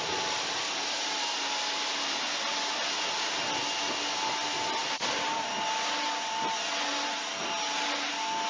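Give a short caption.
Active VE52 electric pressure washer running steadily, its motor and pump humming under the hiss of the water jet spraying on a brick wall.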